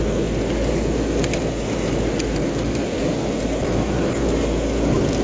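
A vehicle driving through floodwater, heard from inside the cab: a steady low rumble of engine and water washing around the vehicle.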